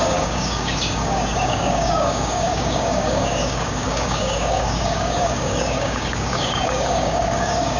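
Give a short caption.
Outdoor background noise with scattered short bird chirps over a steady high-pitched drone.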